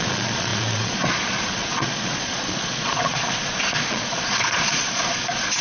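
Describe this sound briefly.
Paper pages of a small spiral-bound Rollbahn notebook being handled and turned.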